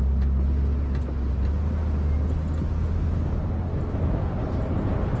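Safari ride truck's engine running as it drives along, a steady low drone, with faint rattles from the open-sided vehicle.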